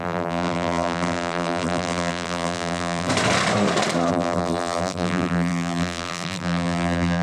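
Peugeot 208 Rally4 rally car with a turbocharged three-cylinder engine, passing at speed on a loose gravel stage. The revs climb and fall back twice, with a burst of sharp cracks about six seconds in.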